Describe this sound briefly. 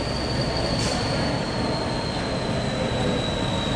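Diesel locomotive arriving slowly at a platform and drawing past, its engine running with a deep rumble that grows louder.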